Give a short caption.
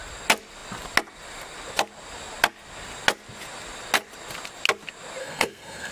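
Machete chopping a notch into a felled log.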